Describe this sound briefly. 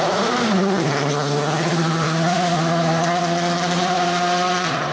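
Rally car engine revving hard, its pitch rising and falling over and over through gear changes as it slides on a loose gravel and dirt stage.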